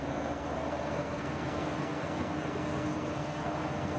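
Engine of a WWII-type DUKW amphibious 'duck' vehicle running steadily while afloat, a constant drone with an even hum underneath.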